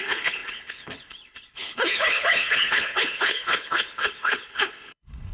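Two runs of rapid, high-pitched laughter, about five pulses a second. The second run is longer and louder. A faint low rumble follows near the end.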